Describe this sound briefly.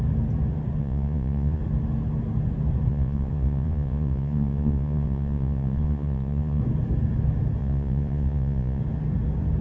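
Steady low rumble of a V/Line VLocity diesel multiple unit heard from inside a passenger carriage while running: engine drone and wheels on the track, with no sharp knocks or changes.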